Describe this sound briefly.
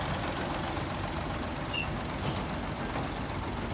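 Large diesel engine of an old piece of heavy earthmoving machinery running under load with a steady clatter.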